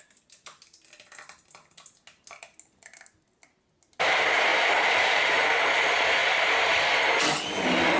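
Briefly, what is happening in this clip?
Handheld immersion blender puréeing tomato-cream sauce in a plastic measuring jug.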